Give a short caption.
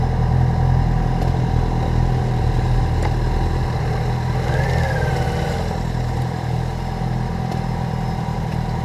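Motorcycle engine running steadily on the road, with its pitch rising briefly a few times as the throttle is opened.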